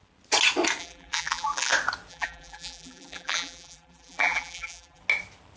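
Hands handling unboxing packaging and parts: irregular clicks and rustles in short clusters, the loudest about one and a half seconds in, with two brief ringing clicks later on.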